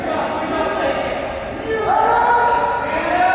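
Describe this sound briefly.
Coaches and spectators shouting in an echoing gym.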